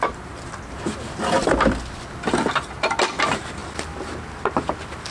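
Thick, freshly sawn black locust planks knocking and clattering against each other and a wooden pallet as they are laid on a stack, with a handful of separate wooden knocks.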